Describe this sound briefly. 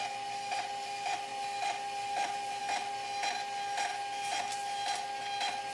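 Thermal label printer printing a run of sticker labels.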